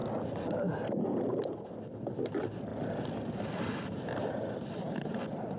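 Paddle handling on an inflatable paddle board: water splashing and sloshing, with a few sharp knocks about two seconds in, then a steady wash of water.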